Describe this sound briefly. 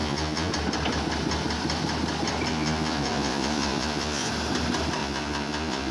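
Tata Hitachi EX200LC excavator's diesel engine running steadily up close, a loud, even engine pulse throughout.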